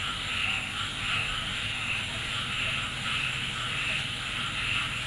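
Steady rhythmic animal calling at about two pulses a second, like a night-time chorus, over a low steady hum.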